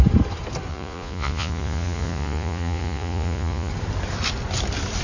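Low, steady rumble of the Mercedes-Benz GLK 350's 3.5-litre V6 idling, heard from inside the cabin, with a few faint clicks.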